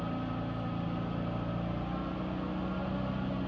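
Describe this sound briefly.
Diesel engine of a truck fully loaded with sugarcane, pulling up an incline.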